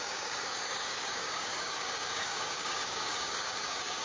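Several ground fountain fireworks spraying sparks with a steady hiss.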